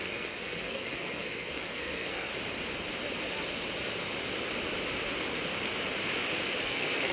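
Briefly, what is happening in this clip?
Waterfall and mountain stream rushing steadily.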